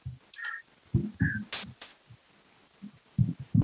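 Scattered soft low thumps and a few short clicks on an open call line, with one brief hiss about two seconds in and a cluster of louder thumps near the end.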